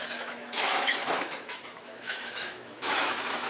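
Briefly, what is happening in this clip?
Dishes, glasses and cutlery clattering and clinking in repeated bursts, over a steady low hum.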